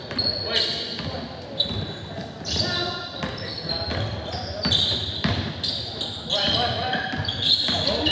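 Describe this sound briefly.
Basketball game on a hardwood gym court: sneakers squeaking over and over, the ball bouncing, and players' and spectators' voices.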